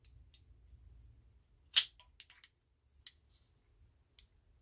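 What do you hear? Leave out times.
Scattered sharp plastic clicks and taps as a metal key blade is worked into a flip-key remote shell by hand.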